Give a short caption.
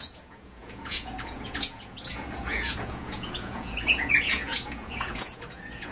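Birds chirping.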